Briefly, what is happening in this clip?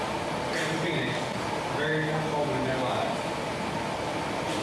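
A man's voice speaking, distant and hard to make out, in a large hall with low crowd noise.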